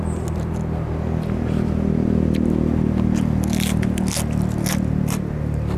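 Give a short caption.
Close-up eating sounds: a person biting and chewing food.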